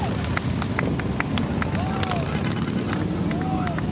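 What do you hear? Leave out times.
A procession of Harley-Davidson V-twin motorcycles riding past, their engines running in a steady low rumble. Several drawn-out high tones sound over them.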